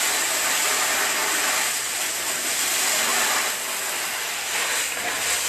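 Steady hiss of water spraying from fire hoses onto a burned-out house.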